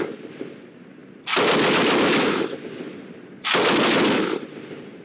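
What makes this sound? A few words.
machine gun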